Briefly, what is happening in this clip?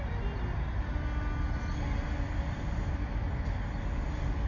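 Steady low rumble of city traffic, with faint scattered tones above it and no clear bird calls.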